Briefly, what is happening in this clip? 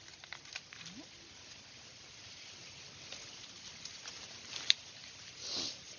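Baby monkey eating kernels off an ear of fresh corn in its husk: rustling of corn husks and leaves.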